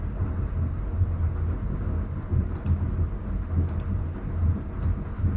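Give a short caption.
Steady low background rumble with a few faint, sharp computer-mouse clicks scattered through it.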